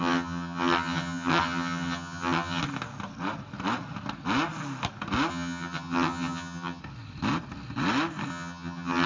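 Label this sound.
car engine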